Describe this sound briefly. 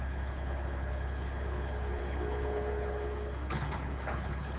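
Heavy crane truck's diesel engine idling with a steady low hum.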